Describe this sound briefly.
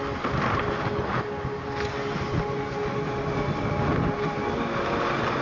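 Two-wheeler engine running at road speed.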